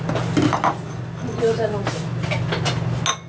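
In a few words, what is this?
timer alarm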